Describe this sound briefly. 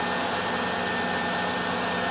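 Kubota ER470 four-row combine harvester running steadily while harvesting rice, heard from inside the operator's cab: a constant engine-and-machinery drone with a steady high whine over it.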